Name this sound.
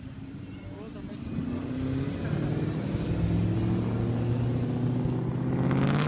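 car engine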